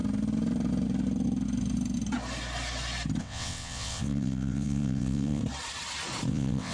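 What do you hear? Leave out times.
Truck-mounted borewell drilling rig running hard, its engine note holding in long loud stretches.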